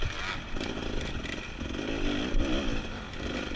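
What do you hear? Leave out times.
Dirt bike engine revving up and down repeatedly under hard riding.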